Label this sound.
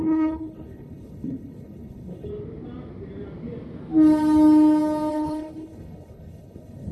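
train horn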